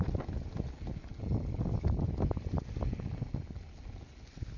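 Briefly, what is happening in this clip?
Specialized Status 160 mountain bike riding down a leaf-covered dirt singletrack: a steady rumble of tyres and wind buffeting the microphone, broken by frequent short rattles and knocks from the bike over roots and bumps.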